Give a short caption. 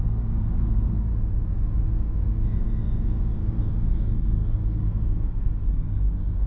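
Cabin sound of a BMW E46 320d on the move: its four-cylinder diesel running under way over heavy tyre and road rumble.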